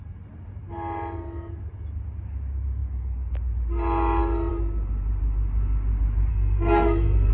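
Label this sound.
train horn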